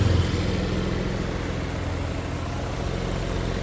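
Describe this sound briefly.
Low engine hum of cars moving slowly in city traffic, heard from inside a car.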